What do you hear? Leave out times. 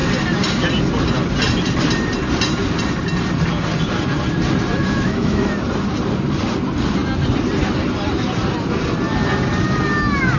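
Steady low rumble of a San Francisco cable car running along its track, heard on board, with passengers talking over it.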